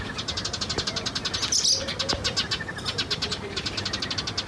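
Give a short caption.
A cat purring: a faint, fast, even pulsing, with a couple of short high chirping sounds.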